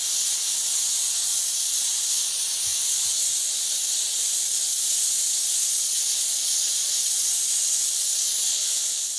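Narrow-gauge steam locomotive venting steam with a loud, steady hiss, the steam escaping low at the front of the engine.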